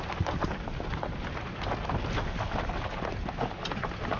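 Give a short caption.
Wind buffeting the microphone in a steady low rumble, with scattered small clicks and knocks.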